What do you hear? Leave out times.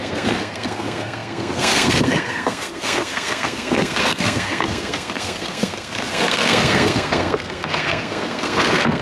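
Plastic bags, snack packets and cardboard boxes rustling and crinkling as they are rummaged through and pulled from a dumpster, with occasional knocks.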